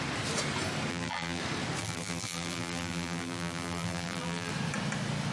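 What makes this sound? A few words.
traffic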